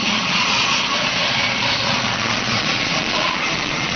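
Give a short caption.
Large band saw running and ripping through an old, weathered timber beam, a steady hissing noise with no breaks.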